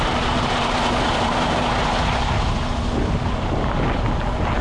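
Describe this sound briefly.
Blizzard wind buffeting the microphone as a loud, steady rumble and rush.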